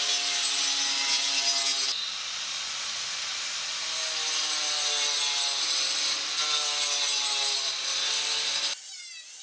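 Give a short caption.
Angle grinder with a masonry blade cutting cement board: a loud, gritty cut over the motor's whine.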